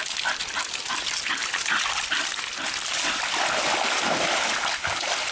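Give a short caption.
Several small dogs playing at a shallow stream, splashing through the water and scrabbling over pebbles, with short yips now and then.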